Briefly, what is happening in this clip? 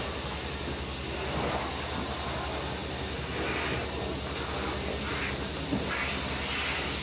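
Industrial vacuum hose sucking up spent blasting sand, a steady rushing hiss over a low machine hum.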